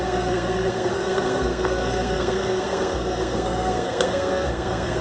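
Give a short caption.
Quadcopter drone hovering, its propellers giving a steady hum with a held tone over a wash of noise.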